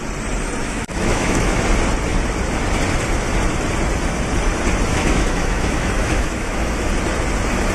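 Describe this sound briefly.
Steady rumble of a bus driving along the road.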